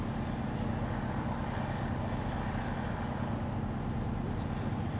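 Fire truck engine running steadily, a constant low drone with an even rush of noise over it.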